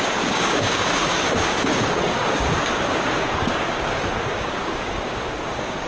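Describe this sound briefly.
Shallow creek water rushing over rocks.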